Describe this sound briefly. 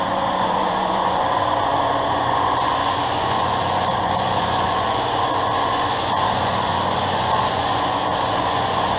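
Pro-Tek 4000 HVLP spray gun hissing as it lays base coat at about 28.5 psi.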